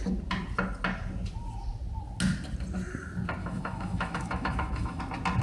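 Light metallic clicks and knocks from tools and hands working on a microwave oven's sheet-metal chassis, starting to remove the magnetron, with one louder knock about two seconds in.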